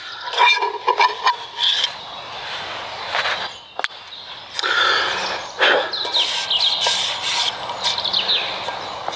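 Camping gear being handled: clicks and clinks of a metal mug and its lid and of plastic tablet tubes, with bursts of rustling and one sharp snap about three and a half seconds in.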